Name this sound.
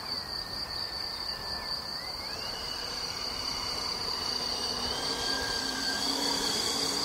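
RC jet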